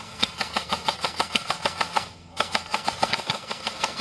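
Airsoft guns firing a rapid string of sharp clacking shots, about seven or eight a second, with a brief pause a little after two seconds in.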